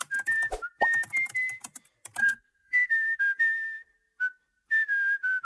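A whistled tune: a string of short, clear notes stepping up and down in pitch, broken into phrases by brief pauses, with light clicks under many of the notes.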